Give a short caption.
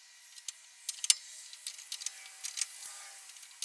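Hand wrench working a hydraulic hose fitting on a loader lift cylinder: light, irregular metallic clicks and clinks, some in quick little runs.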